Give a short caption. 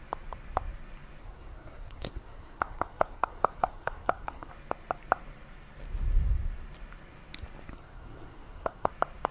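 Close-miked wet mouth sounds.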